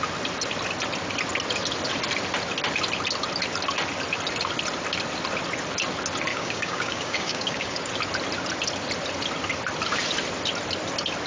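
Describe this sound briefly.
Steady trickling of water, with many small irregular drips and ticks.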